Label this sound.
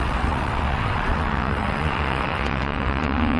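traffic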